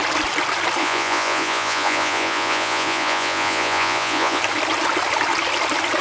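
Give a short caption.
Running water, a steady even rush that does not change.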